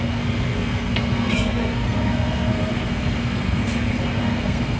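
Steady mechanical drone with a constant low hum, the background noise of a ship's galley: ventilation and onboard machinery. A few faint clicks and a light metallic clink sound over it.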